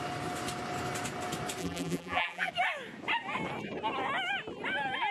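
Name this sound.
laughter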